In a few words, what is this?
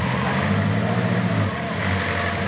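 race car engine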